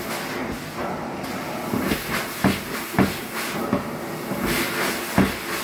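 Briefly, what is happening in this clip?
Carpet extraction cleaning wand drawn over carpet: a steady suction hiss with frequent sharp knocks and clicks as the metal wand head is pushed and pulled along the skirting board.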